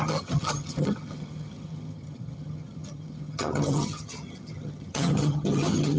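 A boxy appliance set down on a pile of scrap in a van's metal load area with a clatter. Near the end the van's rear doors are swung to, ending in a loud slam.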